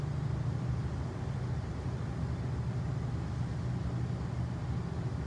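Class 68 diesel-electric locomotive hauling its passenger coaches out on departure: a steady low engine drone over the rolling of the coaches as they pass.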